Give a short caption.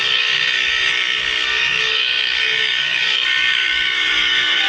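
Electric hair clippers running with a steady high buzz, cutting the bulk off a head of grown-out hair.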